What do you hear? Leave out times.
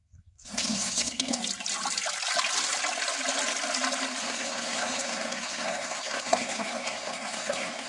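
Liquid from fermented banana fruit and peels poured from a large aluminium basin through a cloth sieve into a bucket.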